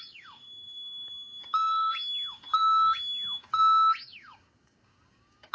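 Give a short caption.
EST Genesis speaker strobe sounding a fire alarm evacuation signal from a siren tone generator.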